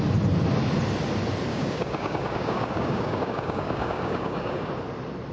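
Loud rushing, rumbling noise of the stone arch of Mostar's Old Bridge (Stari Most) falling into the river, with the splash of water and debris. It fades gradually over the seconds as the dust settles.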